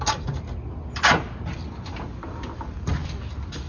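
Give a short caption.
Front door lock and latch clicking as the door is unlocked and opened: a few sharp clicks.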